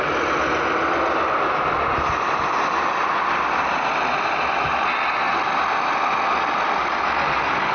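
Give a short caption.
Radio-controlled scale Komatsu HD 405 dump truck running, a steady engine-like vehicle noise with no breaks.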